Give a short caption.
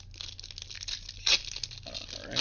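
The foil wrapper of a Japanese Pokémon Scarlet ex booster pack being torn open and crinkled.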